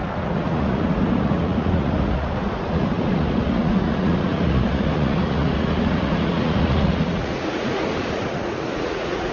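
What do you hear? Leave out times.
Mountain river rushing over rocks and small cascades: a steady, loud hiss of flowing water.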